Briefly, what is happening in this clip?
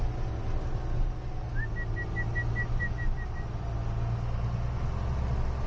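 Loaded truck's diesel engine running steadily on the climb.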